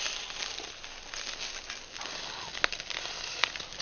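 Charcoal grill crackling and sizzling under pieces of boiled lamb, with two sharp pops near the end.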